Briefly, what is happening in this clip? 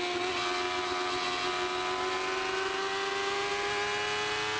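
Formula 1000 race car's 1000cc motorcycle engine running hard at high revs, its pitch stepping briefly at several points as the gears change.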